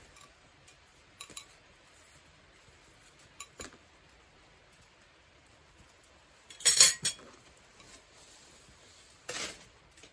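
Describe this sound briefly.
A few sharp clicks and knocks, the loudest a double knock.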